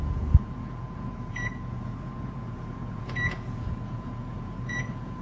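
Electric oven's keypad beeping three times, short identical beeps about a second and a half apart, as its buttons are pressed to set the temperature and timer. A single low thump comes about half a second in.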